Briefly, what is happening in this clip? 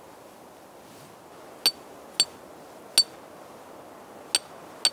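Steel striker hitting a piece of flint to throw sparks: nine sharp metallic strikes in three quick sets of three, each with a brief ringing ting.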